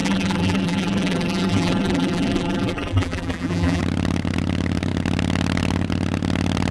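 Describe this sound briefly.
Harley-Davidson Forty-Eight's air-cooled V-twin running through Vance & Hines aftermarket exhausts, holding steady revs.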